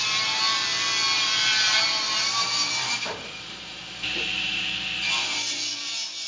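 Table saw ripping walnut boards into strips: the blade's steady whine over the noise of the wood being cut. It dips partway through, when one cut gives way to the next, and fades out near the end.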